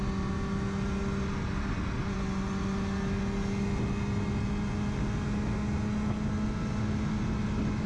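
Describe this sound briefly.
Kawasaki ZX6R inline-four engine running at a steady cruise over a continuous rush of riding noise, its note creeping slowly higher.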